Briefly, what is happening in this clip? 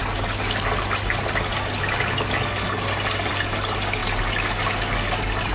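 Water trickling and splashing down a homemade three-tier bottle fountain fed by a small 12 V pump.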